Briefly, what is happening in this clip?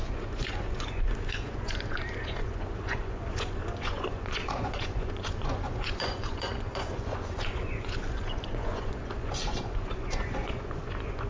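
Close-up chewing of rice and fish curry eaten by hand: wet mouth smacks and many small sharp clicks, with fingers squishing and mixing food on a steel plate, over a steady low hum.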